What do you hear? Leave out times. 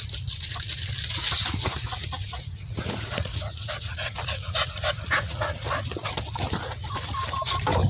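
Chickens clucking off and on, with scattered rustling and knocks.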